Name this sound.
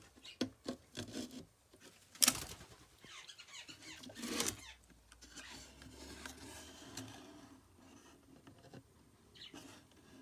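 handling noise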